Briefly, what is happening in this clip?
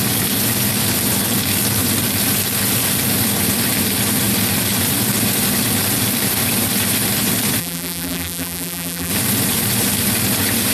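Mayao fish pan-frying in a little oil in a non-stick wok: a steady frying sizzle.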